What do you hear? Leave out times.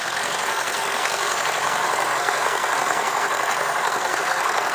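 Small portable concrete mixer running, its single-cylinder engine chugging steadily as it turns the drum.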